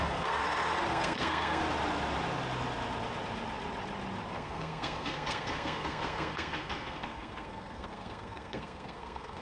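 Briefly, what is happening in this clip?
Steam locomotive's cylinder drain cocks hissing loudly and steadily as the engine moves off.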